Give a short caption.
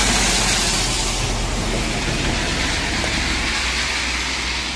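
A car passing along a slushy, snow-covered street.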